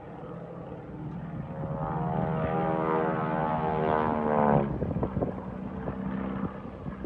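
Boeing Stearman biplane's radial engine and propeller overhead, the engine note rising in pitch and growing louder, then dropping away abruptly about four and a half seconds in. Gusts of wind buffet the microphone after that.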